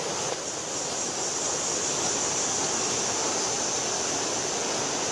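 Steady rush of a mountain river flowing through the gorge below the trail, cutting off suddenly near the end.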